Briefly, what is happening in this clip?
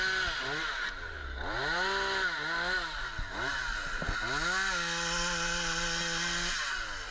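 Craftsman chainsaw running hard and cutting through dried palm frond bases. The engine pitch repeatedly rises and dips as the chain bites and frees.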